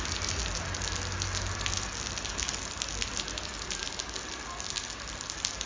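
Rain from a small, localized shower falling on a wet asphalt street: a dense, steady patter of drops over a low rumble, easing slightly toward the end.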